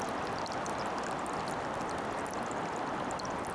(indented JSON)
{
  "title": "Whitby, UK - waterfall ette ...",
  "date": "2014-06-26 10:25:00",
  "description": "Water running over small ledge into rock pool ... under Whitby East Cliffs ... open lavalier mics on mini tripod ... bird calls from ... herring gull ... fulmar ...",
  "latitude": "54.49",
  "longitude": "-0.61",
  "altitude": "1",
  "timezone": "Europe/Berlin"
}